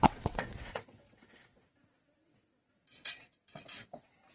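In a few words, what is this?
kitchenware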